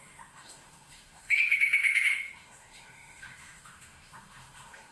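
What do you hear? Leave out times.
Yellow-vented bulbul (trucukan) calling.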